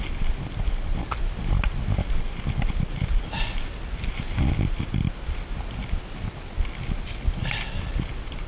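Camera carried by a person walking outdoors: irregular soft thumps and bumps of footsteps and handling, a couple of sharp clicks, and two short breathy hisses.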